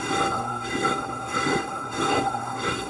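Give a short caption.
Metal lathe facing an 18-inch metal disc with a sharp insert. The cut is interrupted, so the tool skips about half the disc each turn, giving a regular pulsing beat. Over the beat rings a steady high harmonic ringing, which spoils the finish.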